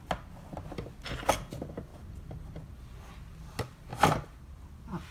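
Sheets of paper on a clipboard being handled: scattered taps and light rustles, the loudest a sharp knock a little after four seconds in.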